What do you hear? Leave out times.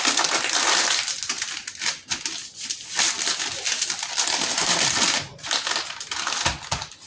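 Sheets of baking paper rustling and crinkling as hands fold and press them around a log of cookie dough.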